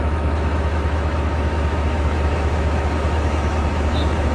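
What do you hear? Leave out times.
Diesel locomotive engine running steadily, with three short horn toots.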